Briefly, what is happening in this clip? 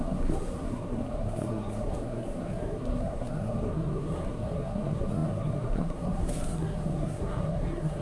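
A New Flyer D40LF diesel city bus heard from inside the cabin.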